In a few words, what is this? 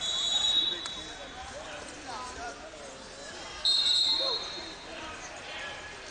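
whistle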